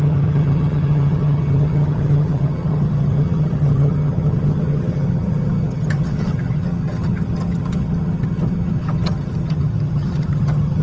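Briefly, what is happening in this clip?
A tow truck's engine idling steadily.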